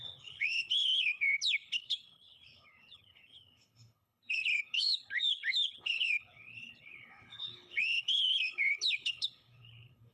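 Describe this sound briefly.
Male oriental magpie-robin singing.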